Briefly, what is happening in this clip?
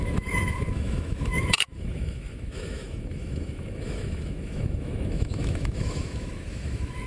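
Mountain bike rattling down a dirt trail, with wind buffeting the microphone.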